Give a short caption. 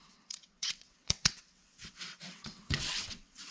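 Handling of a plastic thermostat wall plate and a screwdriver against a wall.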